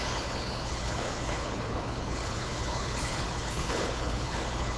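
Electric RC stadium trucks racing on a dirt track: faint high motor whines that rise and fall, over a steady low hum and noise.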